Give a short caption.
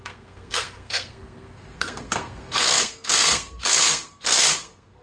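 A power tool run in short bursts: a few clicks and two brief bursts.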